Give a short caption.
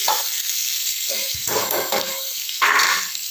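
Sliced onions sizzling as they fry in hot oil in an aluminium kadhai, with a metal spoon scraping and clinking against the pan as they are stirred.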